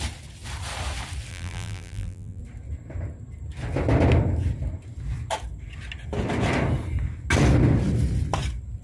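Handling noise at a wooden-framed wire-mesh bird cage: scattered knocks and rattles of the cage and its door, with a louder clatter about seven and a half seconds in.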